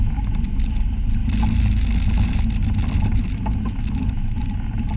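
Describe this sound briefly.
Side-by-side UTV driving along a rough dirt trail: its engine runs with a heavy low rumble throughout, over scattered knocks and rattles from the machine going over the rocky ground.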